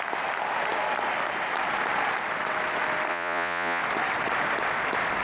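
Large crowd applauding steadily: a dense patter of many hands clapping.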